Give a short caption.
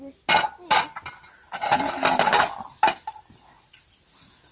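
Spoons and plates clinking and knocking.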